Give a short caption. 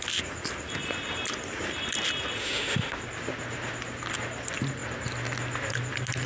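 Close-up eating sounds: fingers squishing and mixing rice with curry gravy, and wet chewing and lip smacks, heard as many short, irregular clicks and smacks.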